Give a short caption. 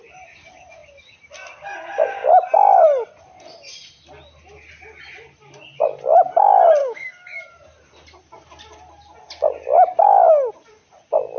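Male spotted dove cooing.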